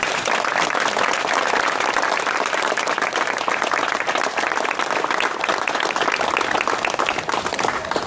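Crowd applauding: many hands clapping steadily and fast.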